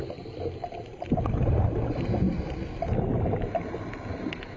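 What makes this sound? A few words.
underwater noise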